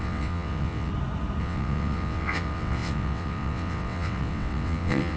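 A steady low background rumble with a faint steady whine, broken by light clicks as a plastic detector and its programmer cable are handled: a faint one about halfway through and a sharp one near the end.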